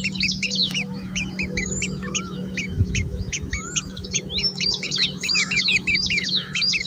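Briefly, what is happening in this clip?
Nestlings' begging calls: rapid, high chirps in several bouts as a parent bird feeds them at the nest, over a faint low hum.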